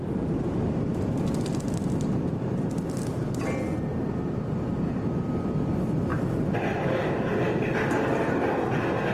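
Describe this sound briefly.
Continuous heavy deck machinery noise from the Triplex multi deck handler, the hydraulic crane lifting an anchor on its wire.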